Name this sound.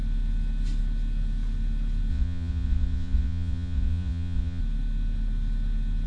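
mains hum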